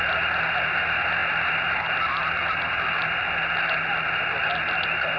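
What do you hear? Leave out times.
Xiegu X6100 HF transceiver receiving on 40-metre lower sideband: steady static hiss from its speaker as the dial is tuned slowly up the band.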